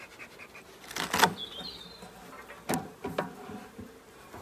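Galvanised sheet-metal roof of a wooden beehive being handled and lifted off: a few short scrapes and clunks of metal against wood, about a second in and again around three seconds in.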